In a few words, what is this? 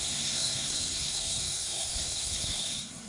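power tool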